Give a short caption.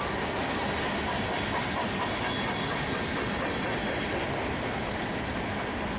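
UCEX coal hopper cars of a Union Pacific coal train rolling past on the rails: a steady, loud noise of steel wheels running on track.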